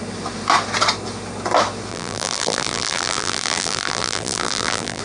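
A few light knocks and clicks as boxed parts are handled and set down, then soft crinkling of plastic packaging being pulled from a cardboard box.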